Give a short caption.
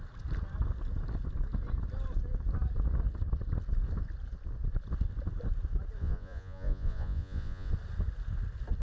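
Strong wind buffeting the microphone in a loud, steady rumble, with choppy waves slapping against a kayak's hull.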